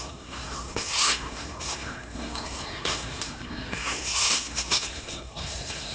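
Close-up eating sounds: mouth noises of chewing and smacking on stuffed pasta shells and corn, with a few sharp clicks and scrapes of plastic cutlery on a plate. Two louder hissy smacks stand out, about a second in and about four and a half seconds in.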